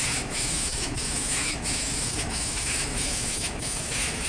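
Aerosol spray can hissing as a coat is sprayed onto a car bumper, in short sprays broken by brief gaps roughly once or twice a second as the nozzle is released between passes.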